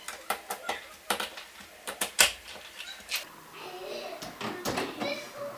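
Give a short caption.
Bolts being driven by hand screwdriver through a steel Kessebohmer lift-mechanism bracket into the back of a TV, heard as several spells of rapid metallic clicking and scraping.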